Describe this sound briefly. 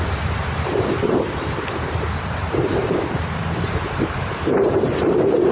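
Wind buffeting the camera microphone in irregular gusts over a steady outdoor rushing background.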